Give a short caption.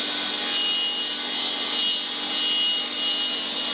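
Table saw running and ripping a thin batten of wood lengthwise, the blade cutting steadily through the board.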